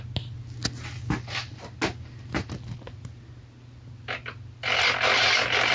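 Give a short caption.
Two RC aileron servos in the wing centre section whirring in short bursts as they drive the ailerons, which are rigged as flaperons.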